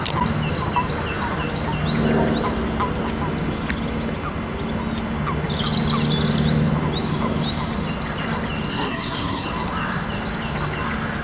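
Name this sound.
songbird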